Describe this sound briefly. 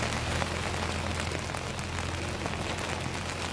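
Storm rain and wind: a steady hiss of rain with fine pattering ticks over a low, steady rumble of wind on the microphone.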